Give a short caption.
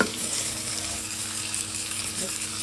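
Wagyu steak sizzling steadily as it sears in oil in a nonstick frying pan.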